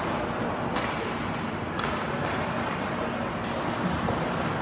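Ice hockey rink sound: a steady wash of arena noise broken by several sharp clacks and scrapes from sticks, puck and skates on the ice, under a faint low hum.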